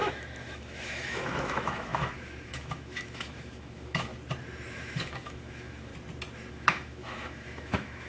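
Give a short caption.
Light clicks and taps from a die-cast scale model paver being pushed along and set down on a tabletop by hand.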